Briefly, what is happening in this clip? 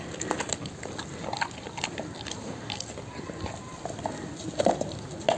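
Dog gnawing on a large bone held between its paws: scattered faint crunches and scrapes of teeth on bone.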